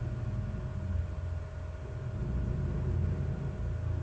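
Low, uneven background rumble with a faint steady hum.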